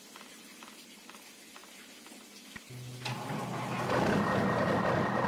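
Low hiss with a few faint ticks, then a click about three seconds in as a small DC gear motor starts up. It runs with a steady whine as it works the model dump truck's tipper bed down.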